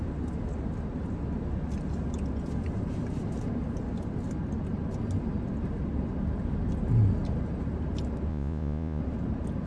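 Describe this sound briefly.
Steady low rumble of a car heard from inside its cabin, with faint scattered clicks of chewing and handling food.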